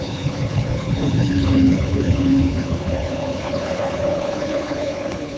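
Sydney Trains Waratah (A set) double-deck electric train passing close by, its wheels rumbling on the rails under a steady electric whine. It is loudest about two seconds in and fades near the end as it moves away.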